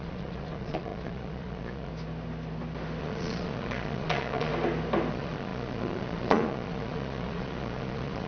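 A hand screwdriver driving a 2-inch wood screw through MDF into a cross dowel, giving a few short scrapes and knocks around the middle, over a steady low hum.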